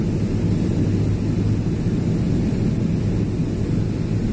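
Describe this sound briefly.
Steady cabin noise inside a Boeing 777-300ER airliner on descent: a low roar from its GE90 engines mixed with the rush of air along the fuselage, with a few steady low hums.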